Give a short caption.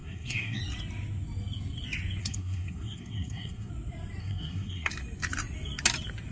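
Small birds chirping over and over, with a low steady background rumble.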